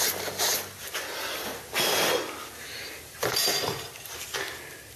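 A brush scrubbing a freshly TIG-welded steel bead. A couple of quick strokes in the first second are followed by a few slower, louder swipes, the loudest about two seconds in.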